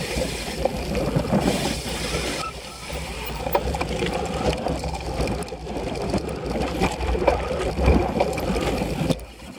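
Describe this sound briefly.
Cyclocross bike ridden fast over a dirt course, heard close up: knobby tyres on dirt and the chain and frame rattling over bumps, with wind buffeting the microphone.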